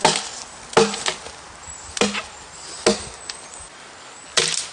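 Axe chopping side branches off flush from a standing conifer trunk: about six sharp strikes of the blade into wood, unevenly spaced, two in quick succession near the end.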